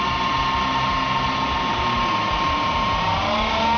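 A 2 HP 220 V electric motor driving a KMG belt grinder, run from a KBAC variable frequency drive, running with a steady whine. About three seconds in, the whine starts rising in pitch as the drive's speed dial is turned up.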